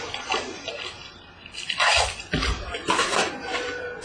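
Foil wrapper of a trading-card pack crinkling and tearing as it is opened by hand, in a run of short rustling bursts, the loudest a little before three and a half seconds in.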